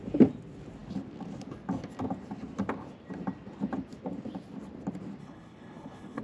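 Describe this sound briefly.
Irregular knocks, clicks and scraping of hands working on plastic fittings, most likely a cable gland being fitted and tightened.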